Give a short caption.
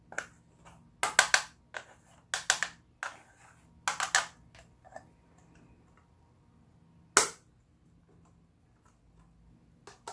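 Small plastic spoon scraping and prying pressed eyeshadow out of its compact: crumbly scratching and small clicks of plastic against the pan.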